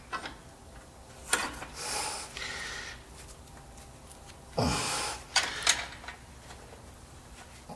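Light metal clicks and scrapes of brake parts being handled as a dust shield is worked back into place on an air disc brake caliper, with one louder scrape about four and a half seconds in.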